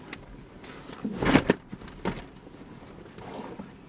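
Handling noise inside a car: rustling and jingling as small objects are handled, loudest in a burst about one and a half seconds in, with a shorter one just after.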